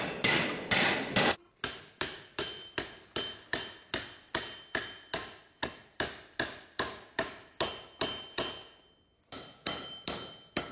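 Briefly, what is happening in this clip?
Hand hammer striking hot steel on an anvil while forging a hook.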